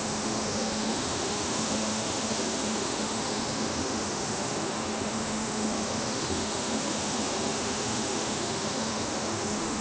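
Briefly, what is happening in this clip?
Gravity-feed compressed-air spray gun hissing steadily as it sprays automotive clear coat.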